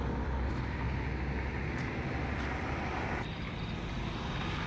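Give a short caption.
Road traffic noise.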